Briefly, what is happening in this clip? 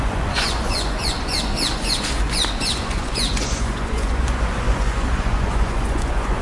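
Low, steady rumble of the Mercedes C 63 AMG's 6.2-litre V8 idling.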